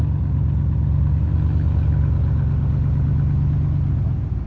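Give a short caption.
An engine idling steadily.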